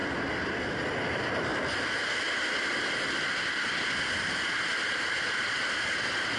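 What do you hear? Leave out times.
Steady freefall wind rushing over a skydiver's camera microphone.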